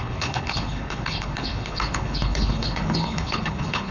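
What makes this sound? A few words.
tapping metal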